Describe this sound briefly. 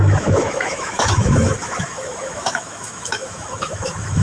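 Close-miked chewing and munching of food in uneven spells, with a few sharp clinks of a spoon and fork against a plate.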